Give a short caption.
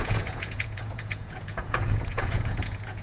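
Rotax aircraft engine's propeller being pulled through by hand: a series of irregular clicks and knocks from the engine over a steady low rumble. The engine is being turned over to push oil back into the tank before the oil level is checked.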